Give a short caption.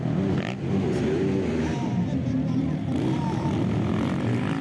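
Motocross dirt bike engines revving and changing pitch as the riders race round the track.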